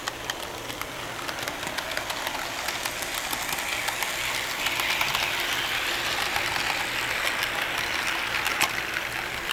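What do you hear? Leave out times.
HO scale model train of freight cars, led by a custom hyrail truck, rolling along the track.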